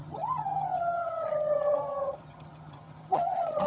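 A cat giving two long, drawn-out meows. The first swoops up and then slowly falls in pitch over about two seconds; the second begins near the end and holds at a steady pitch.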